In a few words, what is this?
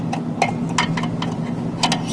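foil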